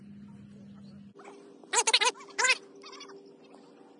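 Two bursts of loud, pitched animal calls about two seconds in: a quick run of three, then one or two more. A steady low hum runs under them.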